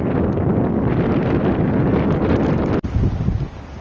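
Wind buffeting the camera's microphone, a loud, steady rumble that drops abruptly to a quieter wind about three seconds in.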